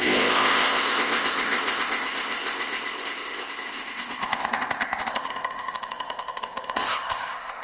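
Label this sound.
motorcycle engine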